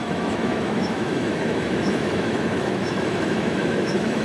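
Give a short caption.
Freight train of covered hopper cars rolling past, a steady rumble and clatter of steel wheels on rail.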